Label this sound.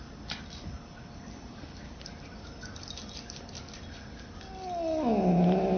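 cat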